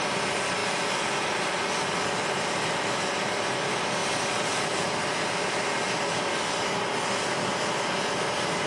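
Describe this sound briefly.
Steady hiss of a hand-held propane torch flame, with a propane camp stove burner running beneath, heating a cast-aluminum part to aluminum-soldering temperature.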